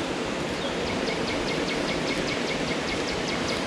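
An animal calling in a run of short, evenly spaced high chirps, about six a second, for about three seconds, over a steady outdoor background hiss.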